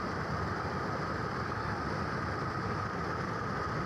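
Floodwater pouring over an overflowing anicut (small concrete check dam), a steady loud rush of falling and churning water.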